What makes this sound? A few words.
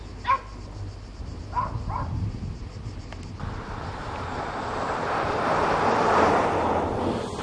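dog, vehicle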